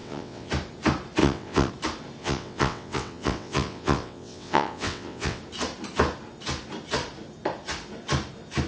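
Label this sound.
kitchen knife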